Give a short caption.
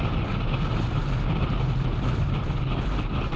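Motorcycle engine running steadily at cruising speed, with road and wind noise on the camera's microphone.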